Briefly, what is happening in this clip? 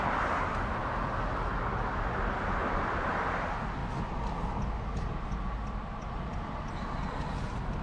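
Road noise and wind on the microphone from a moving car.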